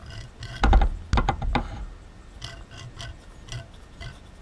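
Ball nut turned by hand along the worn Y-axis ball screw taken out of a Tormach mill: two loud knocks about a second in, then a gritty rasping with regular clicks about three a second. The sound of a worn-out, rusted ball screw that sounds terrible.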